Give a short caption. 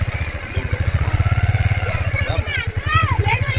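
Voices of people calling out to each other while swimming in a river, over a steady low rumble that pulses rapidly.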